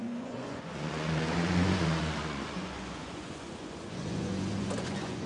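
A van driving past on a street: engine hum with road noise swelling to a peak about two seconds in and fading, then the engine sound rising again about four seconds in.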